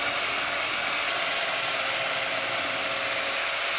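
Cordless drill spinning a polishing pad against a headlight lens, running at a steady speed.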